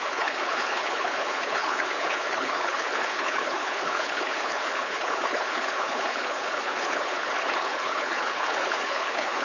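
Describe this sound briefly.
Shallow creek running over rocks close by, a steady babbling of water that holds even throughout.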